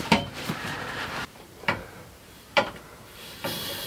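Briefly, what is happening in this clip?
A few clicks and knocks.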